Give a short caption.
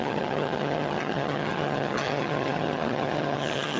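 Gauge 0 model trains running on a layout.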